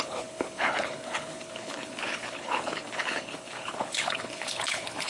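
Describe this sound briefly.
Close-miked mouth sounds of people eating chicken adobo with their hands: chewing, biting and wet lip smacks, with a few louder smacks along the way. A faint steady hum runs underneath.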